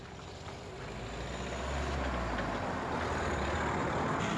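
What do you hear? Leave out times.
Wind buffeting a phone microphone outdoors.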